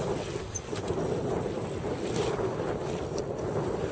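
Wind buffeting the microphone over choppy open water, with water lapping and a steady low hum underneath.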